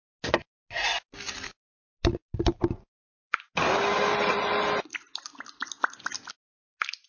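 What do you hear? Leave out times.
Short scoops, scrapes and clicks of utensils working cut pineapple.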